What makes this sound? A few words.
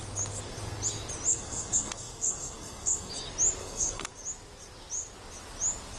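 songbird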